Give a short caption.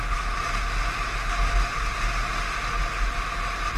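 Wind buffeting a motorcycle-mounted camera at highway speed, a heavy steady rumble with the hiss of rushing air and road noise, over a steady high whine.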